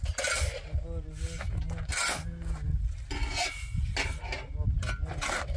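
Steel shovel blade scraping across the ground and turning a pile of cement and sand mortar mix, several separate scraping strokes.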